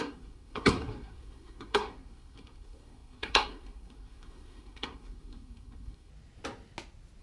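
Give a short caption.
Pliers and a screwdriver clicking and knocking against wires and the sheet-steel wiring box of an electric heater. About nine sharp, irregular clicks and taps are heard.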